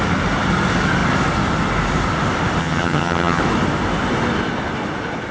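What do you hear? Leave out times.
Freight train passing close by, hauled by an SBB Cargo class 482 (Bombardier TRAXX) electric locomotive.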